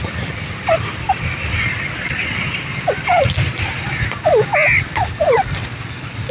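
Grey francolin giving soft, short calls, each a quick downward-sliding note. The calls are scattered and come thicker from about three seconds in, over a low rumble. At the very start there is a brief rustle as the bird flutters in the dust.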